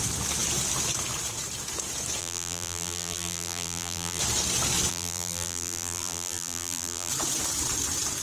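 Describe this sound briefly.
Rainwater pouring off a roof edge and splashing onto the ground below.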